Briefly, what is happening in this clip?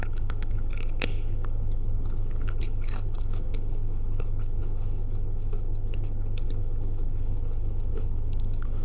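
Close-up chewing, biting and crunching of soaked edible clay (Uralskaya clay soaked in blue Uzbek clay), with wet mouth sounds. The crunches come in scattered clusters over a steady low hum.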